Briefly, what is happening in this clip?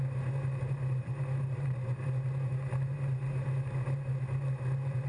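Towboat engine running at a steady speed, a constant low drone that does not change, with the wash of the wake under it.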